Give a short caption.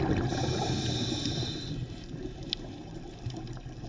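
Underwater sound of a scuba diver breathing through a regulator.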